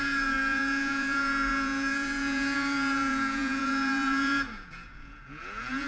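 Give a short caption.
2015 Arctic Cat snowmobile with a Starting Line Products stage 3 kit, its engine holding a steady high note.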